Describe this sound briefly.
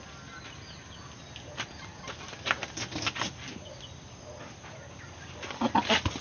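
Goats bleating now and then, with scattered scuffles and knocks, as a buck goat is brought to mount a doe in heat.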